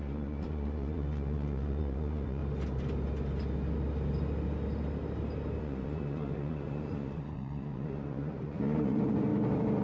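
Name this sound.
truck engine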